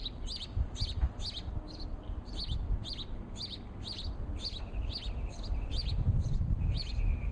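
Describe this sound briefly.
House sparrow chirping.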